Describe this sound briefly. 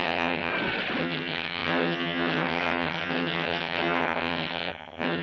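A dense, continuous volley of gunfire from many guns at once, the shots overlapping, with high whining ricochets falling in pitch again and again.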